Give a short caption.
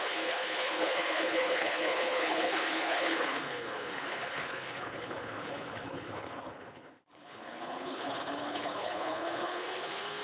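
Big-block gas V8 engines of Pro Street pulling trucks running hard under load while dragging a weight-transfer sled.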